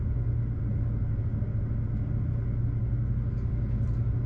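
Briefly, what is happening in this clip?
Regional train running along the track with a steady low rumble while it slows from about 100 to 40 km/h on its approach to the station.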